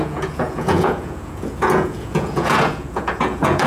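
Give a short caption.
Sharp metal clinks and knocks as a new fuel sending unit is worked into the gas tank's opening and its lock ring fitted.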